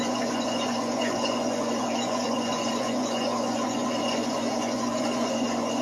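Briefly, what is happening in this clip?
Aquarium filter running steadily: a constant pump hum with the wash of moving water.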